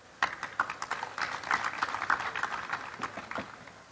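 Audience applauding: a dense patter of hand claps that starts about half a second in and dies away near the end.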